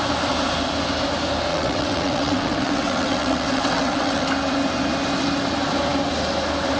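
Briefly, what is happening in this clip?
JCB crawler excavator's diesel engine running steadily under load as the arm and bucket work the soil, with a steady low hum.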